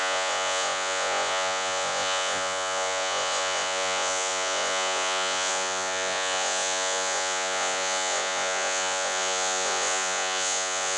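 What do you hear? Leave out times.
Airbus A330-243's twin Rolls-Royce Trent 700 turbofans running at taxi idle as the airliner taxis past. The sound is a steady jet rush with thin, high, constant whines.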